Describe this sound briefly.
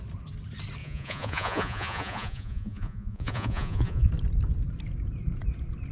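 Wind buffeting the microphone on a moving fishing kayak.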